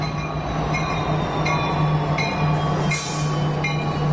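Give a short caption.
Canadian National diesel-electric freight locomotives pass close by with a steady low engine drone.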